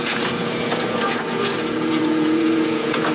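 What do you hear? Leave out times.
A pry bar working the old wooden corner framing of a 1966 Shasta travel trailer loose: scattered knocks, taps and creaks of metal on wood, over a steady low hum.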